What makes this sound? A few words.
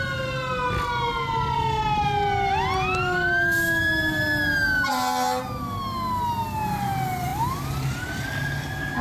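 fire engine siren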